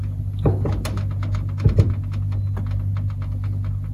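Soft taps and small clicks of tomato slices being handled and laid onto eggplant slices on a parchment-lined baking tray. There is one louder knock early on and a pair near the middle, over a steady low hum.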